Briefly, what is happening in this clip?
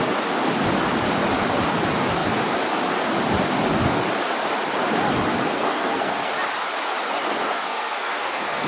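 River water rushing over rapids: a steady, even rush of white water.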